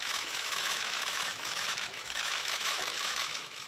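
Many press camera shutters clicking rapidly at a photo call, a dense, overlapping clatter that fades away at the very end.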